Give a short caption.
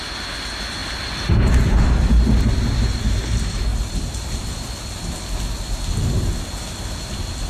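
Rain falling steadily during a thunderstorm.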